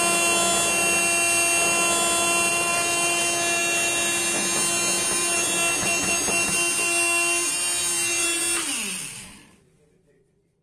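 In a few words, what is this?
electric motor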